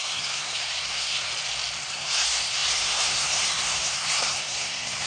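Tomato chutney sizzling in mustard oil in an iron kadai over a wood fire, a steady hiss that grows louder a little over two seconds in.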